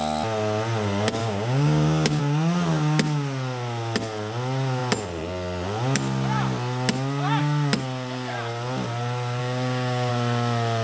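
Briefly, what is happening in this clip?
Two-stroke petrol chainsaw cutting into a large tree trunk, its engine pitch rising and dipping again and again as it revs and bogs under load in the cut.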